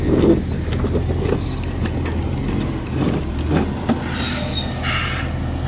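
Garbage truck's diesel engine running, a steady low drone, with a couple of short hisses in the second half.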